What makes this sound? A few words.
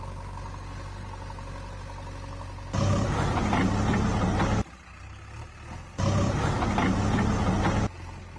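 engine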